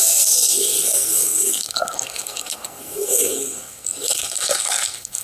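Vinyl graphic film and its backing being rubbed down by hand and worked loose along a door edge. A dry rubbing rustle comes first, then a few sharp crackles near the end.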